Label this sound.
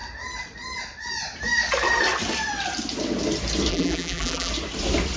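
puppy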